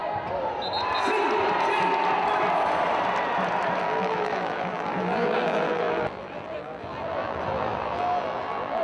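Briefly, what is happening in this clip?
Live basketball game sound in an arena: the ball bouncing on the court amid crowd voices.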